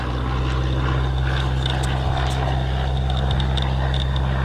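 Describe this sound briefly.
Cessna 152 trainer flying past.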